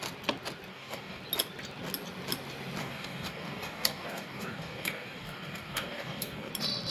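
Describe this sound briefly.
Close-up eating sounds: metal chopsticks clicking and tapping against ceramic bowls, with chewing and mouth clicks in between.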